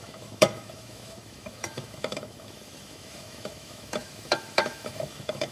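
Wooden spoon stirring sliced leeks and shallots in a stainless steel pot, scraping and knocking against the pot, with a sharp knock about half a second in. Under it a faint steady sizzle as the vegetables sweat in oil without browning.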